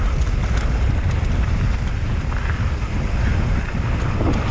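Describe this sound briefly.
Wind buffeting the microphone: a steady, loud low rumble with a rushing hiss over it.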